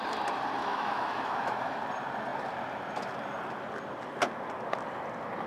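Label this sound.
traffic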